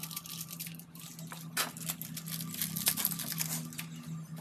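Paper wrapping crinkling and rustling in the hands as a new bearing is unwrapped, in faint irregular crackles. A low steady hum runs underneath.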